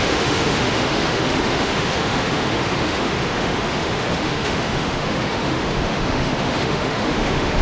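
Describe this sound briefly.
Steady hiss of heavy wet snow falling and pattering on leaves and ground.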